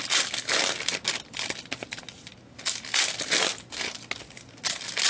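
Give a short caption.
Trading-card pack wrappers of 2023 Legacy football cards being torn open and crinkled, one after another in irregular crackly bursts.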